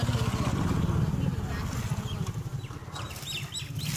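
A motor vehicle's engine running close by with a pulsing low rumble, loudest in the first second or two and then fading as it moves off.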